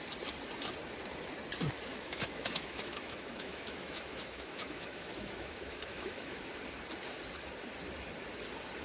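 Short dry scrapes and clicks of a small hand hoe working gritty, stony soil around a metal mole trap. A quick run of them comes in the first half, then only faint scuffing.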